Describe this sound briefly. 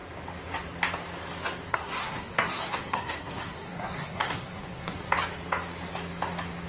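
Fevicol white wood glue being spread over a plywood panel with a flat spreader.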